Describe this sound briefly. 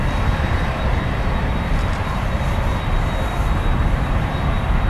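Boeing 767-300F freighter's twin jet engines running at low taxi power as it lines up on the runway: a steady rumble with a thin, high whine.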